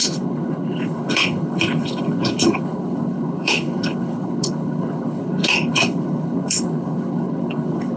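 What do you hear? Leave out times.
Fork and knife clicking and scraping against a ceramic plate while cutting a piece of steak: a dozen or so sharp, separate clicks at uneven intervals over a steady low hum.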